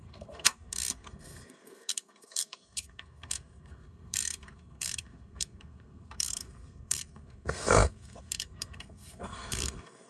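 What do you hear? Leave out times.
Hand ratchet clicking in short bursts of strokes as the half shaft bolts with their centering bushings are tightened.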